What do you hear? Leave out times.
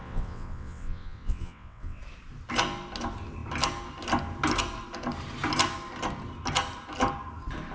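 Jack on a shop press being pumped as it presses a new tapered roller bearing onto a differential pinion gear shaft.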